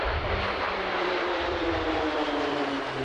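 A formation of Pilatus PC-9 single-engine turboprop trainers flying past overhead: a loud engine and propeller drone whose pitch falls steadily as the aircraft go by.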